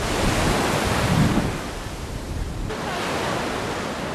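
Sea surf washing onto a sandy beach, a steady rushing hiss, with some wind buffeting the microphone.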